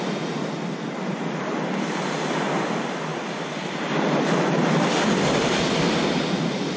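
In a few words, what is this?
ocean surf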